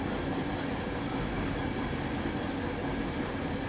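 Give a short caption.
Train running at line speed, heard from the cab: a steady rumble with a constant hum.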